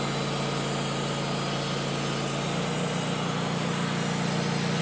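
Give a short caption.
Portable band sawmill's gasoline engine running steadily under load while the band blade cuts lengthwise through a maple log.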